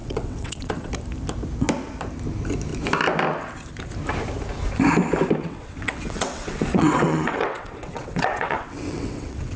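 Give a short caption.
Lithium-ion cells of a Ryobi 40V battery pack being twisted by hand in their plastic cell holder.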